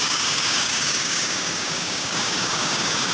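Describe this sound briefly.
Rushing stream water.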